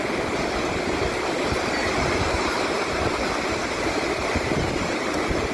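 Strong wind gusting over the microphone with a low buffeting, over the steady wash of sea surf breaking on a sandy beach.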